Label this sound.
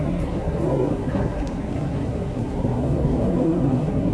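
traffic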